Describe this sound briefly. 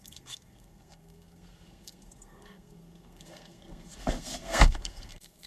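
Close-up chewing and mouth sounds of someone eating mac and cheese, with small scattered clicks of a fork in a paper bowl.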